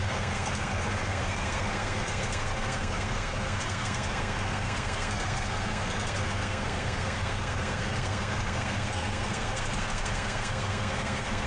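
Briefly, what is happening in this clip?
Cabin noise of an Ashok Leyland 12M low-floor bus on the move: a steady engine drone and road rumble, with scattered faint clicks.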